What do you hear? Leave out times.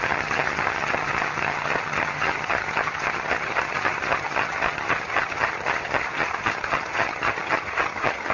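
A large crowd applauding.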